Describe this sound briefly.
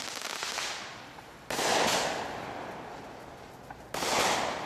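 Backyard aerial fireworks going off.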